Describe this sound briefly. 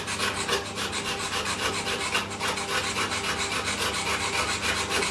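A small kitchen knife being sharpened.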